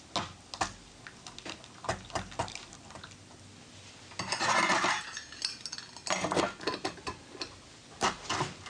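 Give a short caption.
Titanium cook kettle and a metal utensil being handled: many sharp metallic clinks and taps, with a few louder scraping clatters as the pot is moved.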